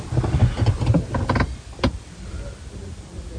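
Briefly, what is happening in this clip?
Scattered light clicks and knocks.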